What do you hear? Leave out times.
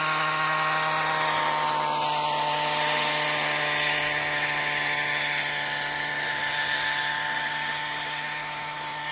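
Radio-controlled scale model Bell 47 helicopter flying, its engine and rotors making a steady high whine over a low hum.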